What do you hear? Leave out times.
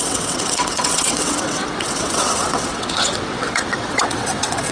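Scattered clicks, clinks and light knocks of small objects being handled.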